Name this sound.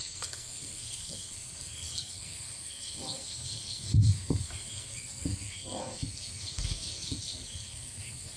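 monkey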